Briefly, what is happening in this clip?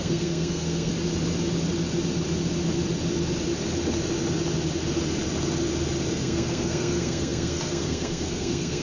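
Double-decker bus in motion heard from its upper deck: a steady engine hum over road noise.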